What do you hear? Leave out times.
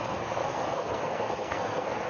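Rail skate (a small rail trolley) running along old railway track, a loud, steady, rapid rattling clatter of the cart and its wheels on the rails.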